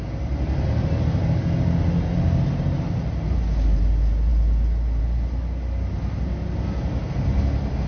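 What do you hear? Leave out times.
Interior sound of a Volvo B12BLEA articulated bus on the move: the rear-mounted diesel engine and Voith DIWA automatic gearbox running under a low rumble of road and tyre noise.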